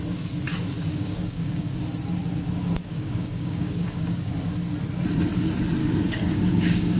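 Fava beans and minced pork sizzling in a hot wok while a metal spatula stirs and scrapes through them, with a few short scrapes standing out. A steady low hum runs underneath and grows louder about five seconds in.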